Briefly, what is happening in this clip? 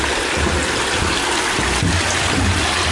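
Shallow rocky mountain stream trickling and running over stones: a steady, even rushing hiss.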